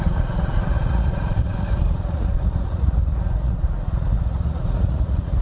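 Motorcycle engine running steadily while riding, a fast low pulsing rumble. Over it, crickets chirp in a regular run of high chirps.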